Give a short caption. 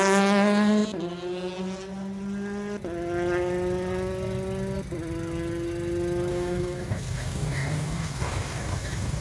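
Rally car engines accelerating hard up through the gears. The pitch climbs and drops back at each upshift.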